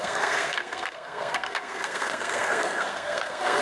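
Skateboard wheels rolling over concrete, with a string of sharp clacks from the board and trucks hitting the ground.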